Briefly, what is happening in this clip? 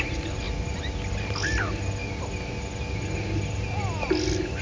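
Birds calling in the African bush: scattered short chirps and whistles.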